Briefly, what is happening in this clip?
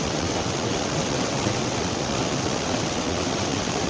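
Waterfall and rocky mountain torrent rushing: a steady, dense noise of falling water.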